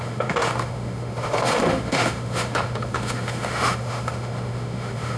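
Hot Wheels blister-card packaging handled: cardboard and plastic blisters rustling and tapping in a few short crackles as one carded car is put down and the next picked up, the loudest about one and a half seconds in. A low steady hum runs underneath.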